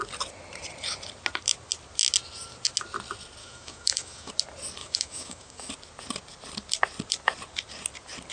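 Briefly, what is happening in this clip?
Hook knife carving out the bowl of a wooden spoon: a run of short, irregular slicing cuts as shavings come off.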